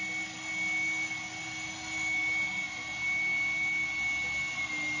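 Aircraft auxiliary power unit (APU) running, heard from inside its tail compartment: a loud, steady turbine whine, with a high tone over a lower hum and rushing air.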